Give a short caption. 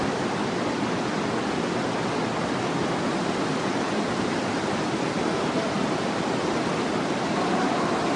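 FlowRider wave simulator's sheet of water pumped up over the padded ride surface, a steady, unbroken rush of water.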